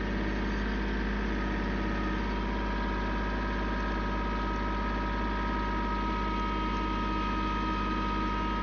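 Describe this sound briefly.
Compact farm tractor's engine running steadily, heard close up from the seat.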